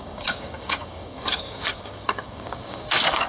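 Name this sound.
clicks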